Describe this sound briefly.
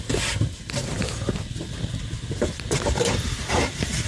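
Open wood fire crackling, with irregular small pops and snaps.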